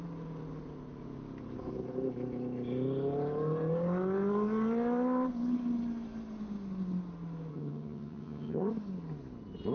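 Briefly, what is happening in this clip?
Benelli 600i's inline-four engine revving through a loud exhaust while riding, the revs climbing and dropping again and again.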